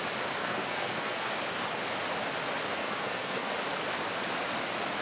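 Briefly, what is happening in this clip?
Swift-flowing stream after rain, rushing over and between granite boulders in small whitewater cascades: a steady, unbroken rush of water.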